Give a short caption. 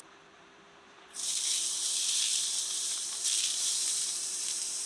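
Chopped vegetables sizzling in oil in a frying pan.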